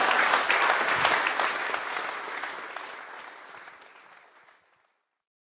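Audience applauding, the clapping steadily fading away over about four and a half seconds until it is gone.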